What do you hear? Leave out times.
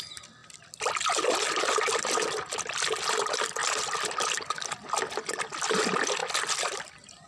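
Soapy water sloshing and splashing in a plastic bucket as a hand swishes and scrubs a plastic toy animal in it.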